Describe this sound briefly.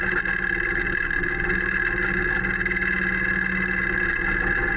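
Engine of the machine drawing a GKB turf brush over an artificial pitch, running steadily with no change in pace. The footage is sped up eightfold, which turns it into a high, even drone.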